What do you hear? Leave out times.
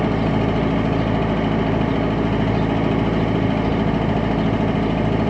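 Peugeot 406's 2.0 HDi four-cylinder diesel idling steadily, heard from inside the car. The engine has a fuel-pressure fault that makes it cut out after a couple of minutes.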